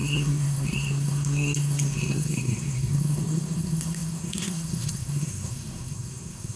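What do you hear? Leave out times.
Sharp, scattered clicks and snips of a metal hand tool working at a bonsai tamarind trunk and its training wire.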